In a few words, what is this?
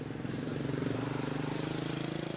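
motorcycle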